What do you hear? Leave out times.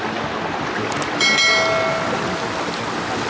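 Steady rushing of a stream's flowing water.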